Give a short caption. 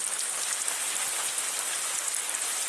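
Heavy rain falling steadily on trees, trackside ballast and ground, an even hiss.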